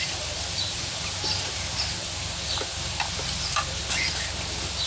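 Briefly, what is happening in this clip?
Small birds chirping in the background.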